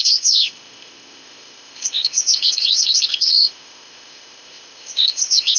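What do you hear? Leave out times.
European goldfinch singing in repeated phrases of rapid, high twittering notes.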